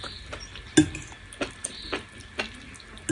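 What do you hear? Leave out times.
Close-up chewing of enoki mushrooms and noodles.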